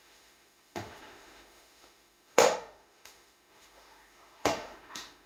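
A lump of wedged porcelain clay is knocked down onto a wooden board while being shaped into a mound: three thuds about two seconds apart, the middle one loudest, with a couple of lighter knocks between.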